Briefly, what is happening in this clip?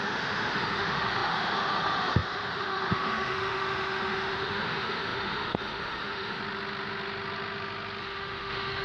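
New Holland 640 tractor's diesel engine running steadily under load while pulling a disc plough through the soil, growing a little fainter as the tractor moves away.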